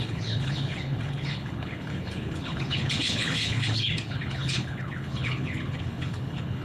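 Birds chirping in short, high, falling calls, busiest about three to four seconds in, over a steady low hum.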